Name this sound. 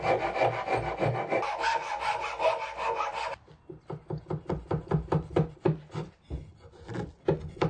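wood rasp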